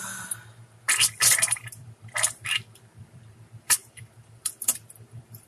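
Wet diarrhea farts: a hissing blast at the start, then a string of short spluttering bursts.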